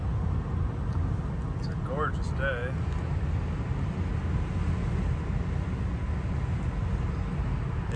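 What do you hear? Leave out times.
Steady road and wind noise inside the cabin of a 2001 Nissan Maxima GLE cruising on the freeway at about 75–80 mph: a constant low rumble of tyres and engine with wind noise, at an even level throughout.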